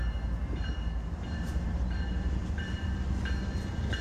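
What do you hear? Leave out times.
BNSF freight train's diesel locomotives approaching and passing with a steady low rumble.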